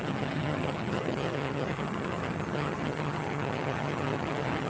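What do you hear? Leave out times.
Loud, steady rushing noise with no breaks or rhythm.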